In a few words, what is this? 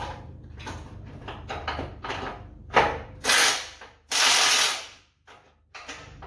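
impact wrench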